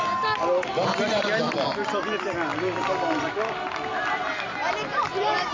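Many children's voices talking and calling out over one another, with a few sharp clicks about a half to one and a half seconds in.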